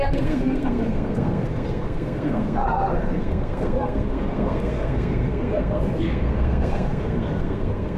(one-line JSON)
{"title": "Perugia, Italy - open restorant in front of umbria hotel", "date": "2014-05-23 13:25:00", "latitude": "43.11", "longitude": "12.39", "altitude": "480", "timezone": "Europe/Rome"}